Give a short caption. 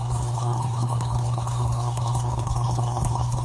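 Aquarium water trickling and dripping steadily over a constant low hum.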